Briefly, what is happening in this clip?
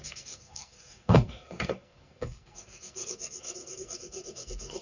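Graphite pencil shading on paper.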